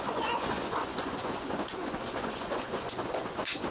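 Steady rain falling, with a few sharp plastic clicks as a GoPro is pressed into its clear waterproof housing; the loudest click comes shortly before the end.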